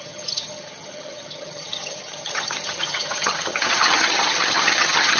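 Batter-coated mushroom pieces deep-frying in hot oil: a steady sizzling and bubbling with small pops, growing louder from about two seconds in as more pieces go into the oil.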